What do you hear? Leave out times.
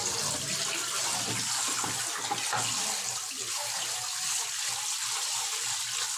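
Tap water running in a steady stream and splashing over hands and a milkfish being rinsed and rubbed clean in a bowl.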